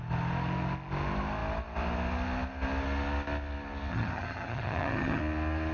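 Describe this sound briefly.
Sportbike engine heard from the rider's seat at track speed, over a steady rush of wind: the engine's pitch climbs as it accelerates out of corners, drops as it slows for the next bend, and holds steady on the straight between.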